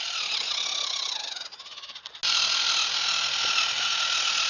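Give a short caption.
WPL C24 1/16-scale RC pickup's small electric motor and gearbox whining steadily as it crawls over gravel while carrying a load of rocks in its bed.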